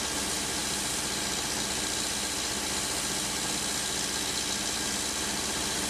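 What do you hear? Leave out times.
Diesel engine of a Liebherr R 950 Demolition excavator running steadily.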